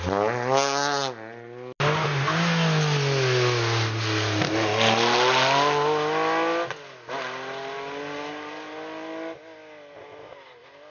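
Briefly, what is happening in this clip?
Rally cars at full speed on a tarmac special stage, among them a Citroën DS3. Each engine's note climbs and drops again and again through gear changes as the car approaches and passes.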